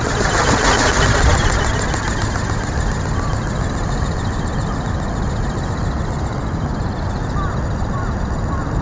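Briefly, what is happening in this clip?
An ornithopter's small brushless electric motor and reduction gears whine high-pitched with a rapid pulsing as it flies.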